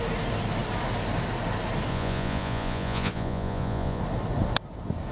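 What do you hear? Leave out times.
Steady low rumble of an idling diesel locomotive engine over a hiss of background noise.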